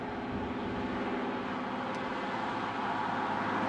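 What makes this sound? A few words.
road traffic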